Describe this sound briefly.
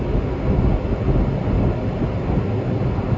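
Steady low rumble of road and engine noise from a moving vehicle.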